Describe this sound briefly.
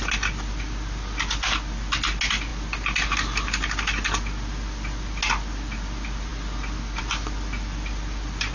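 Keys of a Commodore computer keyboard being typed.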